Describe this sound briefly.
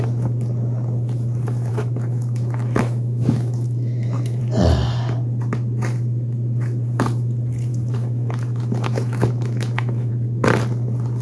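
Plastic mailer packaging being cut open with scissors and unwrapped: scattered crinkles, rustles and small clicks, over a steady low hum.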